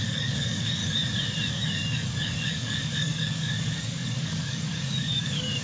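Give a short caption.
A steady chorus of trilling insects.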